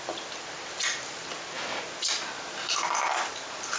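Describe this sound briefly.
Someone biting kernels off a boiled corn on the cob and chewing.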